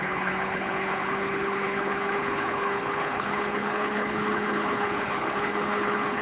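Electric mixer grinder (mixie) running at full speed, grinding coconut for a curry paste: a steady motor whine and hum, its pitch creeping slightly upward.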